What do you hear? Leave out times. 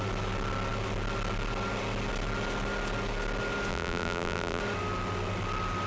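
Fiatagri 100-90 tractor's diesel engine running steadily at road speed, heard from inside the cab, with a steady high whine over the engine note.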